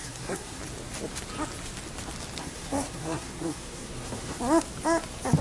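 Eighteen-day-old Labrador Retriever puppies whimpering: a run of short squeaky cries, each rising and falling in pitch, starting about halfway through, with the two loudest near the end, followed by a brief soft bump.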